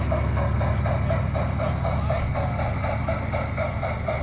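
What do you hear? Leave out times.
G scale model train running on its track: a steady mechanical running sound with a fast, even rhythmic clatter.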